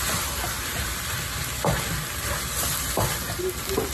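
Shredded beef with tomato and sambal sizzling in a stainless-steel wok while a wooden spatula stirs it, with a few sharp scrapes and knocks of the spatula against the pan.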